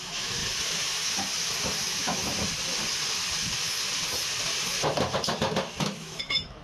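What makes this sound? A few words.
compressed air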